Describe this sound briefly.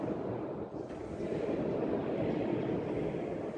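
A congregation reading a psalm verse aloud together in Batak.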